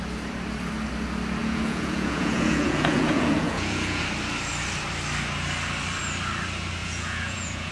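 A steady low mechanical hum, with a few faint high chirps in the second half.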